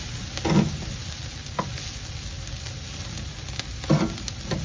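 Asparagus sizzling on a very hot grill grate, with a few short clicks and scrapes of metal tongs turning the spears.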